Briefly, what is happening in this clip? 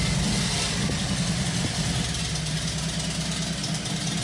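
Harley-Davidson touring motorcycle's V-twin engine running at idle just after starting.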